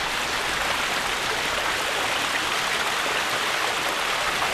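Water flowing hard and steadily through a trench dug through a beaver dam.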